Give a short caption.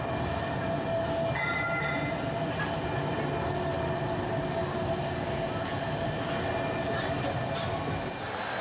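Siemens S70 streetcar passing close by.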